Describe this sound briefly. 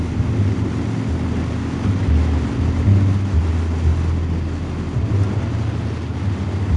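Motorcycle engine running steadily at cruising speed, a deep note with a rushing wind noise over it.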